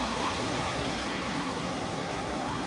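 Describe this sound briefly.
A pack of SODI LR5 rental karts with 160 cc four-stroke engines running past together.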